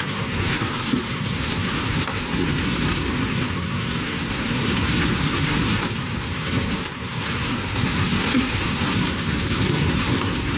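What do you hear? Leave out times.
Torrential rain mixed with small hail pelting concrete and the roofs of parked trailers, a dense steady hiss peppered with sharp ticks of hailstones, during a severe thunderstorm.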